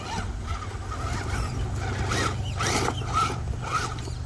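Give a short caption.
Electric RC rock crawler's motor and gears whining in short throttle bursts as it climbs a pile of bricks.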